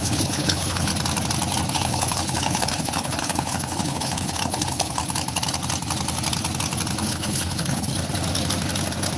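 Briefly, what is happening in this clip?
Drag car engine running close by, a steady loud low rumble, with people talking.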